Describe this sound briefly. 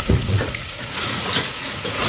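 Sliced red onions sizzling steadily in hot oil in a nonstick pot, with a spatula scraping and knocking against the pot now and then as they are stirred.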